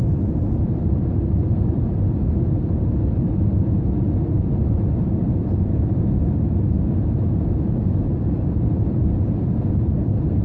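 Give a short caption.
Steady low rumble of cabin noise inside an Airbus A320 airliner during its descent on approach to land.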